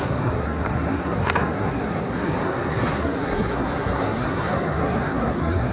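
Street traffic: a steady rumble of passing cars and motorcycles, engines and tyres on the road, with one short sharp click a little under one and a half seconds in.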